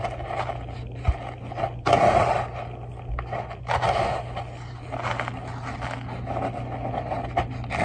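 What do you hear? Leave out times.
A hand pressing and rolling a dough-wrapped hot dog in dry panko breadcrumbs on a plate: repeated, irregular scraping and rustling of crumbs against the plate.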